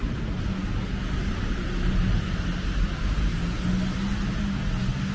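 City street traffic on a wet road: a steady vehicle engine hum with the hiss of tyres, the hum growing stronger about two seconds in.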